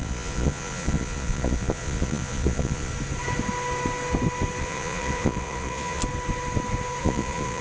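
Workshop noise at a screen printing machine: a steady low rumble with irregular knocks as metal fixture parts are handled and fitted, under a thin steady whine. A second, stronger whine tone comes in about three and a half seconds in.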